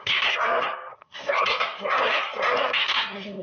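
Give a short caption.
A large black dog barking over and over in quick runs with only brief pauses, reacting to bubble wrap being popped under bare feet.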